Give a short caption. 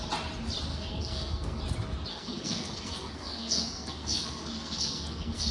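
Birds chirping.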